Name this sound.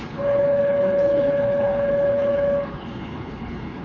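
train horn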